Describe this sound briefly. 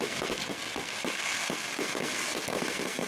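Fireworks display: a rapid, unbroken barrage of bangs and crackling bursts.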